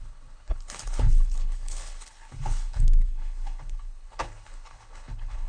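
Cellophane shrink wrap crinkling as it is handled just after being stripped off a cardboard booster display box, with a few soft bumps and knocks of the box being set down and turned.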